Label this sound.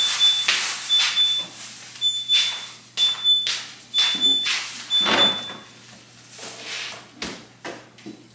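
refrigerator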